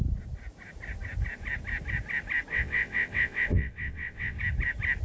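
Cactus wren singing: a long run of harsh, evenly repeated chattering notes, about six a second, starting a moment in and stopping about a second before the end, over a low, uneven rumble.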